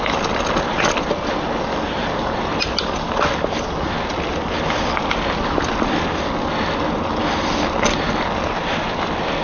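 Steady wind noise rushing over the microphone during a trail ride, with a few sharp clicks or knocks scattered through it.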